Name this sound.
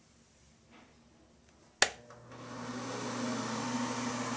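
exhaust fan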